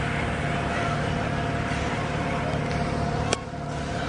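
Steady machine hum over a low rumble, with a sharp click about three and a half seconds in, after which it drops slightly.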